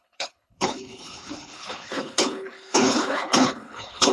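Wet spice paste sizzling in hot mustard oil in a steel kadai, with a metal spatula clinking and scraping against a steel plate and the pan. The sizzle starts about a second in; several sharper knocks fall over it.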